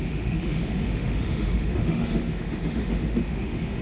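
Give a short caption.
Freight cars of a manifest train, tank cars and hoppers, rolling past at steady speed. Steel wheels on rail make a continuous low rumble with light clacking, and a few short high squeals come through.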